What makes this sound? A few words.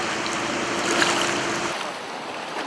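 river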